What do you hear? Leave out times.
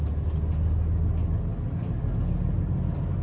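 City bus diesel engine running steadily as the bus moves off, heard from inside the cabin.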